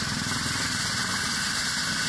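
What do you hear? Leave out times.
Eurocopter EC135 rescue helicopter running on the ground with its main rotor turning: a steady turbine whine over the rotor's rushing noise.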